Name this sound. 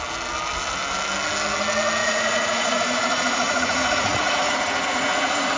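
electric dirt bike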